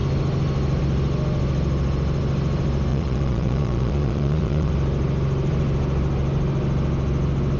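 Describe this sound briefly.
Helicopter in flight: a steady, loud drone of engine and rotors that does not change.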